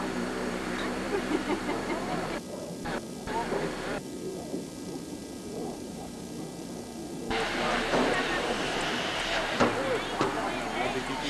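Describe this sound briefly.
Sportbike engines on a race circuit, heard from trackside.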